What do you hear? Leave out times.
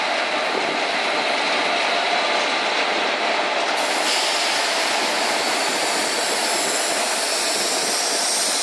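Several electric locomotives coupled together rolling past close by: a loud, steady rumble and rattle of wheels and running gear on the rails.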